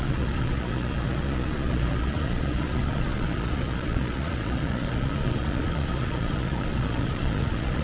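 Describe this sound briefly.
Steady low rumble of city street ambience, mostly road traffic, with no single event standing out.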